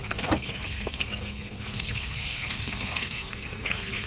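Liquid fertilizer solution pouring from the spout of a plastic watering can onto grass and soil, a steady splashing stream.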